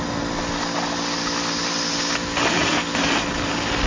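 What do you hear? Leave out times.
Air-powered vacuum fluid extractor running, a steady hiss of compressed air with a steady hum beneath it, as it draws old gasoline out of a boat's fuel line.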